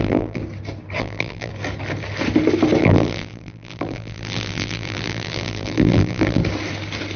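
Plastic bag crinkling and cardboard packaging rustling as a wrapped power adapter is lifted out of its small box, in irregular bursts with clicks, and one sharp knock about six seconds in.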